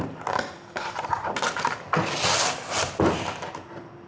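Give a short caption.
Paper rustling and swishing as a picture book's page is turned by hand, with a sharp knock late on as the book is handled.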